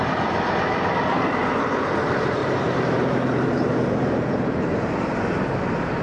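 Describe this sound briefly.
Volvo VNL860 semi tractor pulling a refrigerated trailer.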